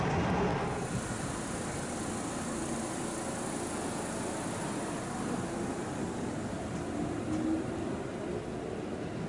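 JR West 221 series electric train running: briefly heard from inside the carriage, then from the platform about a second in as the train moves off alongside it. A faint whine rises in pitch near the end.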